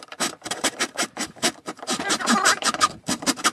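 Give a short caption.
Hand file rasping back and forth in quick repeated strokes.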